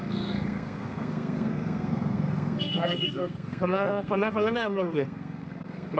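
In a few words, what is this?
vehicle engine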